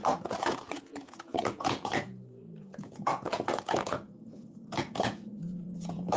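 Plastic sport-stacking cups being rapidly stacked and unstacked on a rubber stacking mat: quick flurries of clacks and clatter, coming in short clusters with brief pauses between them.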